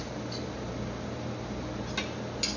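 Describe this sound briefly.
Knife and carving fork scraping and clicking against a metal platter as thin slices are cut from a roast chicken breast: a scattering of short scrapes.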